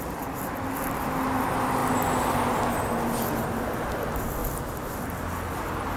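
Road traffic going by: engine and tyre noise of passing cars, swelling about two seconds in as a vehicle goes past and then easing, over a low steady engine drone.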